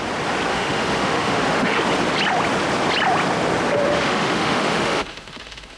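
Rushing water of a waterfall over rocks, a steady noise, with three short falling whistles about two to three seconds in; the water sound cuts off abruptly about five seconds in.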